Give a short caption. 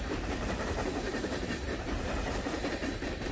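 Freight train cars rolling past, steel wheels clacking over the rail joints in a loud, steady rumble.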